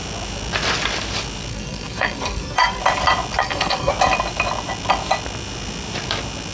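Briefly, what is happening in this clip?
Crisp fried papri crackers being laid one by one onto a plate: an irregular run of light clicks and taps as the brittle pieces knock against the plate and each other.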